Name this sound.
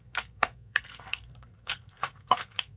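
dishes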